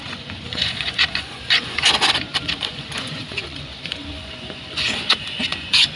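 Nursing kittens shuffling and pawing in a cardboard box: irregular soft scratches and taps, with louder clusters about two seconds in and again near the end.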